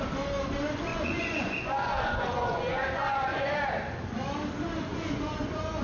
National Museum of Taiwan Literature 台灣文學館 - Taiwan's anti-nuclear power movement 反核遊行
People are fighting for the anti-nuclear power.